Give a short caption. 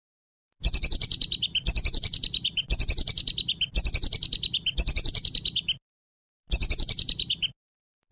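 Whistling ducks (belibis) calling.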